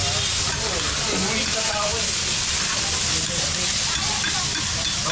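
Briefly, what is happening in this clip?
Meat sizzling and frying on hot cast-iron sizzling plates over open gas flames, a steady dense hiss. Short metallic clicks come through it as metal tongs knock against the plates.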